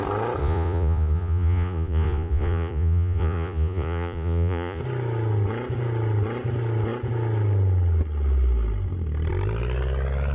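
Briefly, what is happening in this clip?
Mazda CX-7's 2.3-litre turbocharged four-cylinder through a cat-back exhaust.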